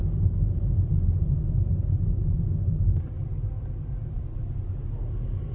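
Car interior noise while driving slowly: a steady low rumble from the engine and tyres, a little quieter from about halfway through.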